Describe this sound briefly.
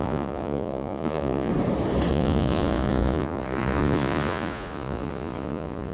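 Ocean surf breaking and washing up the beach around the feet, with wind buffeting the microphone.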